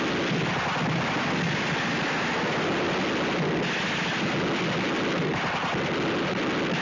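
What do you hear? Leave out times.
Sustained automatic gunfire, as in a film shootout.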